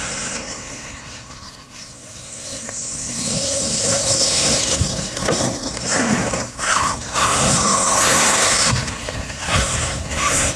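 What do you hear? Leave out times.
The brushless electric motor of an HPI Savage Flux HP XL RC monster truck whines as the truck accelerates, with tyre noise.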